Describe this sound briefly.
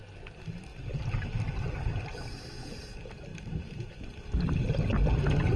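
Scuba diver breathing through a regulator, heard underwater.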